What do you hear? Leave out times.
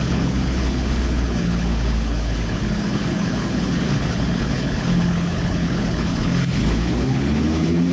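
2020 BMW S1000RR's inline-four running on a chassis dyno in fifth gear.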